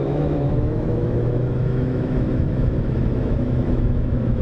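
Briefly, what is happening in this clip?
Suzuki Hayabusa inline-four engine heard from the rider's seat while riding: the engine note climbs with throttle and drops back at each gear change, several times over, under a steady rush of wind and road noise.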